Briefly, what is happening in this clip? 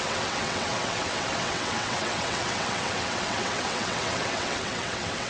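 Steady rush of running water over rocks, even and unbroken.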